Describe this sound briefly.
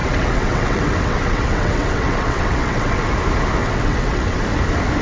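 Steady ice-rink background: a constant low hum with faint, distant voices.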